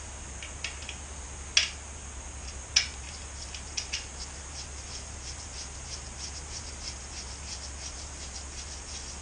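Light metallic clicks and scratching from a motorcycle sump plug with a new washer being threaded back in by hand, two sharper clicks a little over a second apart among lighter ticks, over a steady low hum.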